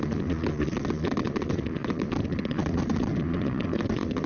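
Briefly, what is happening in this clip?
Consumer firework cakes firing together in a finale: a dense, continuous barrage of rapid shots and bursts.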